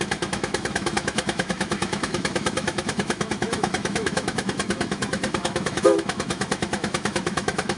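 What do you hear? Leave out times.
A. D. Baker Uniflow steam traction engine working hard under load on a belt-driven Prony brake, its exhaust beating in a rapid, even rhythm.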